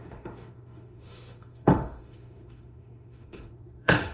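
Handheld manual can opener being cranked around a tin can: a few sharp metallic clicks and clunks, the two loudest about two seconds in and near the end.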